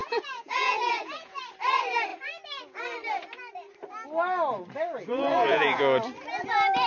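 Young children's high-pitched voices talking and calling out, several at once and loudest about five seconds in.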